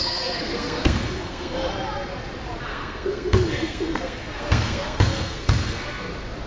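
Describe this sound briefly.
Basketball bouncing on a gym floor.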